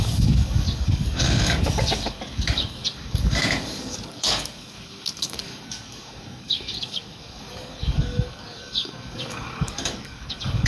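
Domestic chickens, a rooster and hens, foraging: scattered short clucks and peeps with scratching and pecking on the ground, and a sharp click about four and a half seconds in. Bursts of low rumble come in the first two seconds and again near the end.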